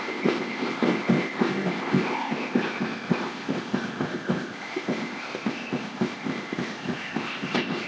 College Gardens, Belfast, UK - Orange Day-Exit Strategies Summer 2021
Extended recording of the Orange Day marching bands on Lisburn Road. There are groups of people, either alone, coupled, or with their families attending the different bands marching through. On the side, some children play their own drum kits to mimic the marching bands. The road is closed off to allow safe viewing and attendance of the marches. There are instances of whistles to direct or instruct a specific marching band. It is an interesting sequence that seems never-ending since there “seems” to be an endless number of marching bands for that specific hour that they are marching through the closed road.
Northern Ireland, United Kingdom, 12 July, 11:30